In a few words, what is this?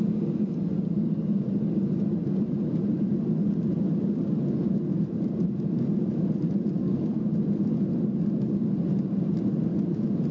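jet engine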